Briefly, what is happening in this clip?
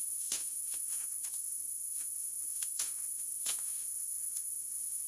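Steady, very high-pitched insect chorus, with scattered sharp clicks and brief rustles of brush.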